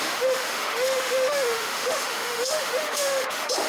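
A dove cooing outdoors: a run of short, soft, low notes, some bending up and down in pitch. There are a few faint sharp clicks, one near the end.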